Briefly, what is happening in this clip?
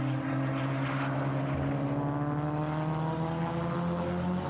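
Sports cars accelerating hard out of a corner on a race circuit, engine pitch climbing through the gears.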